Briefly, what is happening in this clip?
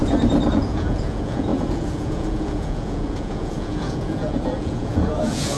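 Running noise inside a moving public transit vehicle.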